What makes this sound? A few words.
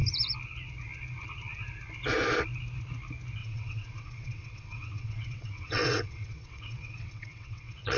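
barn owl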